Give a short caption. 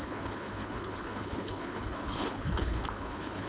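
A person eating thick udon noodles in tonkotsu pork broth: wet chewing and mouth clicks, with noodle slurps.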